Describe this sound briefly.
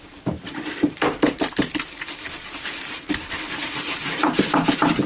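Stiff brush dabbing oil finish into the routed letters of a hardwood sign: quick, irregular taps and rubbing of bristles on wood, coming in clusters.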